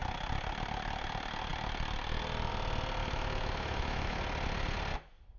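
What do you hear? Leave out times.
Cordless impact wrench running down the nut on a transfer case's front output yoke.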